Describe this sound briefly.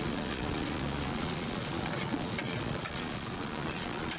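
Chopped onion and tomato sizzling in hot oil on a large flat griddle, a steady frying hiss.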